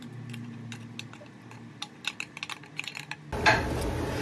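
Light, irregular clicks and taps, several a second, as a can of tuna is emptied into an earthenware pot. About three and a half seconds in, a louder steady background noise cuts in.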